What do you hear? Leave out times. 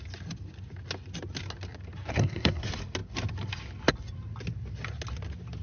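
Car stereo wiring being handled: plastic harness connectors and loose wires rattling and clicking, with scattered sharp clicks and knocks over a steady low hum.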